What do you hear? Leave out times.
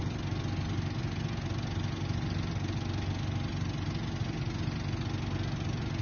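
A small motorboat's engine running steadily at constant speed: a loud, even low drone with a steady hiss above it.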